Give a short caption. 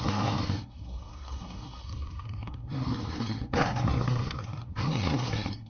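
Lion roaring.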